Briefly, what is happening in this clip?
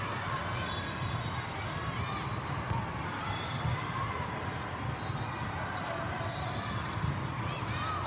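Indoor volleyball play in a large, echoing hall: the ball being hit and bouncing, and players calling out, over a steady babble of voices from the many courts around.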